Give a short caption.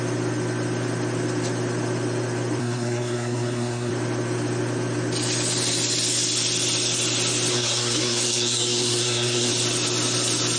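Lathe motor running with a steady hum while sandpaper is pressed against a spinning metal V-belt pulley, giving a hissing sanding sound. The sanding stops and restarts several times.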